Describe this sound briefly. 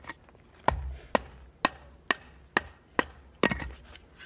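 Batoning: a wooden block striking the spine of a TOPS XcEST Alpha knife over and over, driving the blade down through a board to split it into kindling.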